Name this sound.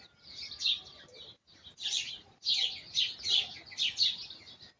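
songbird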